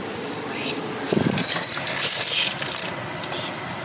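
Handling noise inside a car cabin: a knock about a second in, then rustling of paper, over the steady hum of the idling car.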